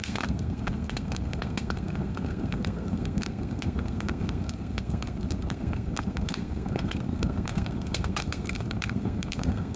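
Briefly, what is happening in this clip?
Wood campfire crackling.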